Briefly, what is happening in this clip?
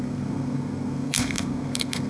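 Clear packaging tape being peeled off a padlock in short, crackling tears.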